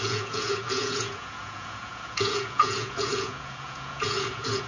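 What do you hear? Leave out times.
Water hissing and running into a toilet tank through a new Korky fill valve as the tank refills. The hiss rises and drops several times as the valve's flow adjuster is turned between a quieter, reduced flow and full flow.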